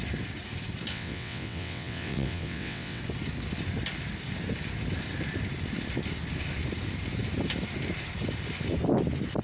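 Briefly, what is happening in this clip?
Wind buffeting the microphone and tyres rumbling on asphalt while riding a bicycle, with scattered light clicks and rattles.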